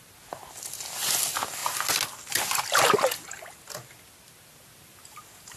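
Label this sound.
water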